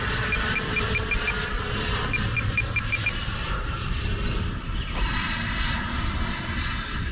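Electric ducted-fan motor of an RC jet flying, a steady distant whine. Twice a short run of about six quick, evenly spaced high beeps sounds over it.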